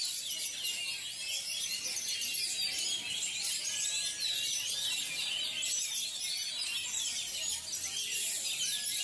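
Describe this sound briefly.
Many caged Oriental magpie-robins (kacer) singing at once in a contest, a dense, continuous chorus of high, rapid chirps and trills. A few short, level whistle notes stand out from it several times.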